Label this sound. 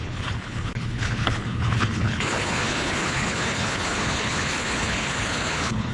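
hose spray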